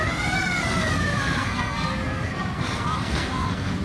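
A siren wailing once: a quick rise in pitch, then a slow fall over about three seconds, over a steady low background rumble.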